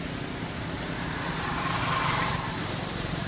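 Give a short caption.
A motor running with a steady low hum.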